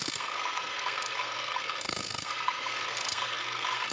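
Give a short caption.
Home-made band saw blade sharpener running: a thick cutting disc on a washing-machine spin-dryer motor spins with a steady whine.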